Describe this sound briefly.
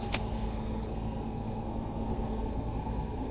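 Truck engine running steadily, heard from inside the cab as the truck drives through floodwater, a dense low rumble.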